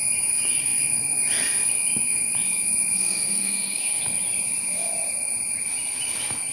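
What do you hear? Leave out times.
Steady insect chorus: several high, continuous trilling tones that hold unchanged throughout.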